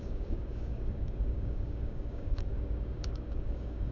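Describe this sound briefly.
Steady hum of running machinery, a constant low rumble with several held tones.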